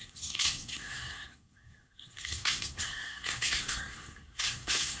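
Foil wrapper of a Pokémon trading-card booster pack crinkling and being torn open by hand, in several irregular bursts of crackle.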